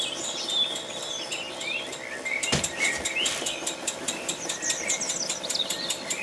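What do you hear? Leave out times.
Small wig-wag oscillating engine running at a steady speed, giving a rapid, even train of exhaust puffs and ticks, with high chirping squeaks over it.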